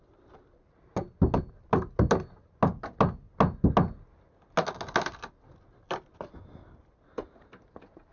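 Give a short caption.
A series of sharp knocks and thuds.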